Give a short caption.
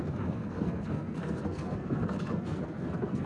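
Dozens of cattle crossing a wooden trestle bridge: a steady, dense rumble and clatter of many hooves on the plank deck.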